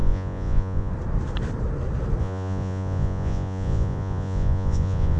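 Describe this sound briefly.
Wind rumbling over the microphone of a camera on a moving bicycle, mixed with tyre noise on the trail, and a few light ticks.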